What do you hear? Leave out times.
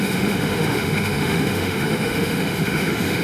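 Kubota DC70 combine harvester's diesel engine running steadily under way, a continuous low drone without change in pace.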